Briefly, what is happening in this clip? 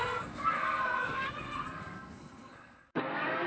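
Car tyres squealing as it slides sideways, with its engine running under the screech; the sound fades away.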